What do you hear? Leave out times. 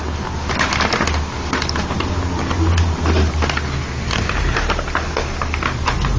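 Paper being folded and creased by hand: scattered, irregular soft crinkles and clicks over a steady low hum.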